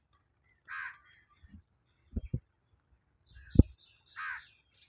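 Crow cawing twice, about three and a half seconds apart, with a few short low thumps in between, the loudest about three and a half seconds in.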